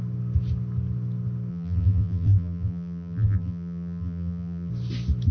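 Steady low electrical hum under soft, low thumps and light knocks from hands handling a plastic action figure on a cloth-covered tabletop. The sharpest knock comes about two seconds in, with another pair of thumps near the end.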